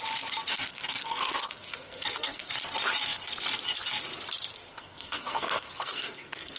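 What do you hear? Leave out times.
Small pond fish being cleaned and cut on a curved boti blade: an irregular run of short scraping and clicking strokes.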